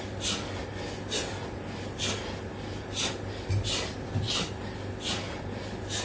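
A man's heavy breathing while exercising: short, hissing breaths about once a second, in rhythm with his push-ups. There is a soft thump about three and a half seconds in.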